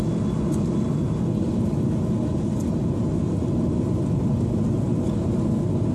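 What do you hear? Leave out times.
Steady low rumble of road and engine noise from a car driving along, heard from inside the moving car.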